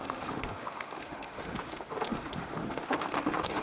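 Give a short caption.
Mountain bike riding fast down a loose, rocky trail: tyres crunching and skittering over stones, with many sharp clicks, knocks and rattles from the bike jolting over the rocks.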